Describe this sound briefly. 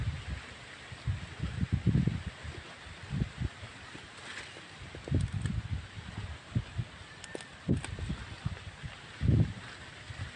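Irregular low rumbling gusts of wind on the phone's microphone, with rustling of leafy greens as leaves are picked by hand.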